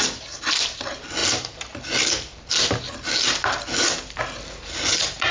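Chisel cutting into the wooden plate of a viol being carved by hand: a series of short cutting strokes, about one every half to three-quarters of a second, as shavings are pared away.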